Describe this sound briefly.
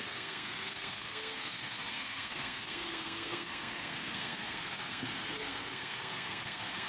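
N-gauge model train running on the layout's track: a steady rolling hiss of small wheels on rails, with a faint motor hum that wavers up and down in pitch.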